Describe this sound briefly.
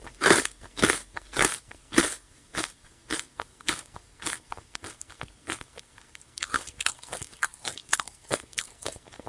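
Crisp potato and sweet potato chips being bitten and chewed close to a microphone: rapid, sharp crunches that come in heavier bursts several times.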